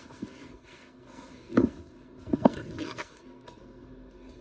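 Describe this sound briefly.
French bulldog snorting close to the microphone.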